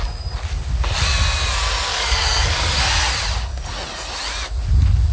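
Cordless drill pre-drilling a hole into knotty, hard pallet wood. The motor whine wavers in pitch as the bit labours, for about two seconds, then dies away.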